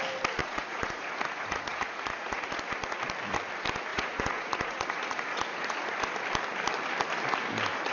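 Audience applauding steadily, a dense patter of many hands clapping at once in a large hall.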